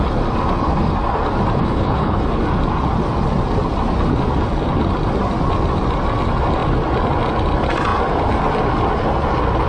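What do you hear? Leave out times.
Motorcycle riding steadily along a road: an even rumble of engine, tyre and wind noise.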